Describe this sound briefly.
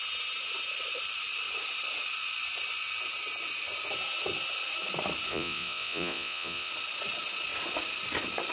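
Steady chorus of forest insects ringing in several high pitches, its loudness jumping suddenly up and down a few times.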